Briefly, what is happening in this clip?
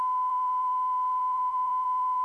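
Television transmitter's test tone sent over a black screen after closedown. It is a single loud, pure tone at one constant pitch, held unbroken.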